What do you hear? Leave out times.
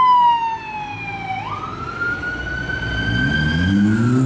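Scania fire engine's siren sounding a slow wail: each cycle jumps up, climbs slowly.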